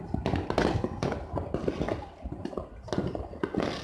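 New Year fireworks and firecrackers going off across a city: irregular bangs and cracks at many distances, thickest about a second in and again near the end.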